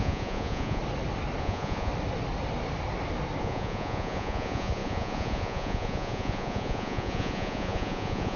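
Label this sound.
freight train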